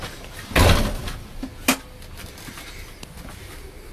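A single heavy thump about a second in, followed about a second later by one short, sharp click.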